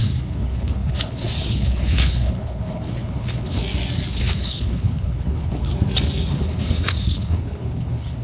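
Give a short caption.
Water-activated resin fibre repair tape being peeled off its roll and wound around a tool handle by gloved hands.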